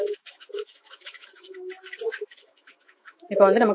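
A tiny utensil stirring batter in a miniature steel bowl, scraping and clicking against the metal in quick strokes, several a second. The stirring stops after about three seconds, and a voice starts talking near the end.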